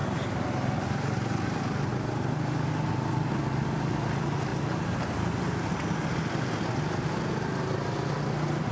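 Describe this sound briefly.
Small motorcycle engine running at low road speed in slow traffic, a steady drone whose pitch rises and falls with the throttle, over the hum of surrounding street traffic.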